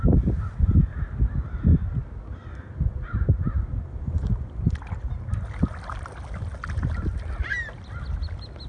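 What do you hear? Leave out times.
Wind buffeting the microphone in gusts, with scattered waterfowl calls.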